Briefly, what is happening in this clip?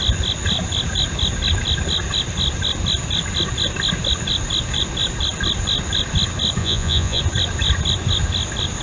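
Night insects calling: a fast, evenly pulsing high chirp over a steady, higher trill, with a low rumble beneath.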